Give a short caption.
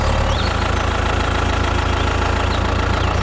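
Tractor engine running steadily with a low, even rumble. Its pitch shifts slightly a few times.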